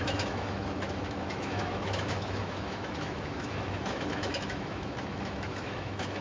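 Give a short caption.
Fabric printing machinery running.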